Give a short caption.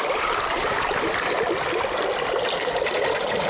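Shallow river water running and trickling over stones and pebbles, a steady babbling rush.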